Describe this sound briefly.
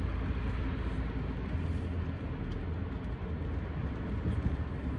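Steady low rumble of a truck's engine and tyres at road speed.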